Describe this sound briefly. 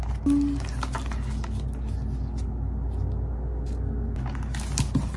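Paper and plastic packaging crinkling and rustling as stationery is handled at a table, with a few sharp taps as items are picked up and set down, over a steady low hum.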